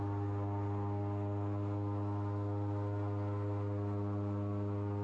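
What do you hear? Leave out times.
Airboat's engine and aircraft-type propeller running at a steady speed: a loud, even drone.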